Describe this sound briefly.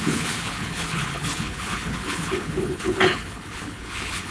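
Crushed-velvet upholstery fabric rustling as it is folded and tucked by hand into tufting pleats.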